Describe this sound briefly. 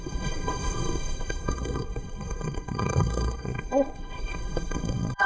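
A cat purring steadily.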